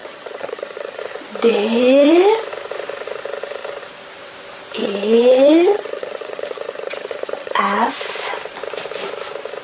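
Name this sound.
woman's voice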